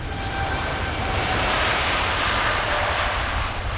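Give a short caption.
Boeing 787-8 taking off.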